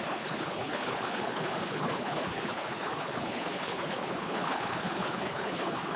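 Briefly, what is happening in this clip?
River water flowing steadily around boulders: an even rushing of current over a rocky bed.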